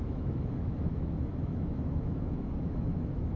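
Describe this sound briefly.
A steady low rumble of background noise with no rhythm or change.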